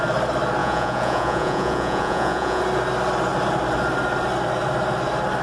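Farm tractor engine running at a steady speed, a constant drone with no change in pitch or level.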